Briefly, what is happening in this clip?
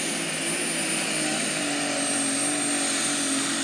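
Ford 9000 Light Super Stock pulling tractor's turbocharged engine running flat out under the load of the pulling sled.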